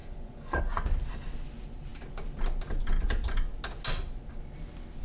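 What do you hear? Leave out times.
Irregular knocks, clicks and clunks of a Mercury 7.5 hp outboard's lower unit being handled and pushed up against the motor's midsection while it is worked into line.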